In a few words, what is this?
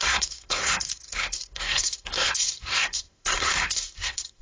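coins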